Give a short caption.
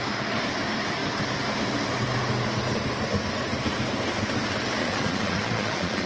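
Model railway trains running on the layout: the steady hum of the locomotive motors and the rolling rattle of the wheels over the track.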